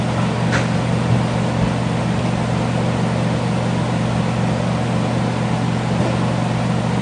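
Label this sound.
machine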